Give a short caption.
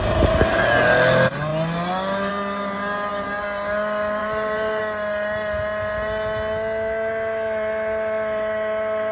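Two-stroke chainsaw cutting the tops off wooden pilings to level them.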